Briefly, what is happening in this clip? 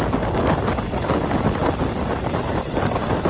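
Wind buffeting the phone's microphone: a steady, heavy rushing noise.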